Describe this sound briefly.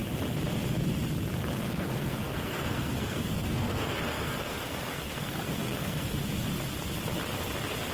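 Heavy rain pouring down in a windy storm, a dense steady hiss.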